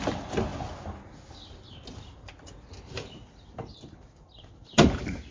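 Hands working on a pickup's door handle and wiring inside the steel door: scattered light clicks and knocks of plastic and metal, with one loud knock about four and a half seconds in.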